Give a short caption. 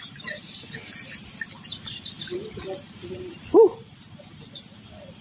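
Steady high-pitched insect drone, like crickets, with a faint low buzz beneath.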